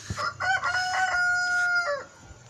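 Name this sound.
rooster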